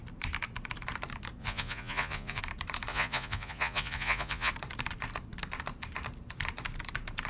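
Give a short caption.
Continuous fast typing on a FEKER Alice 80 gasket-mount ergonomic mechanical keyboard with Gateron G Pro 2.0 Yellow linear switches, a flexible PC plate and thick silicone dampening inside the case. The keystrokes sound muted, with no rattle, and pause briefly a few times.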